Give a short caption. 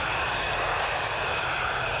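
Dassault Mirage 2000's single SNECMA M53 turbofan running at taxi power: a steady high turbine whine over a broad jet rumble.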